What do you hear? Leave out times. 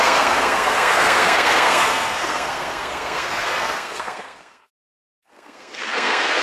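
Surf on a shore.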